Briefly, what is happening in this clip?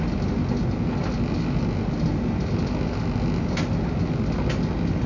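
Electrolux tumble dryer running, its drum turning with a load of clothes: a steady low rumble with a few light sharp clicks.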